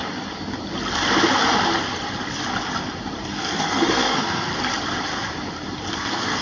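Surf washing onto a sandy beach, the hiss of the waves swelling and fading about every two to three seconds. Near the end, wind buffets the microphone with a low rumble.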